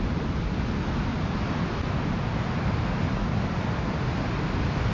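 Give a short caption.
Rushing whitewater of a steep river rapid, heard close up from a kayak on the water.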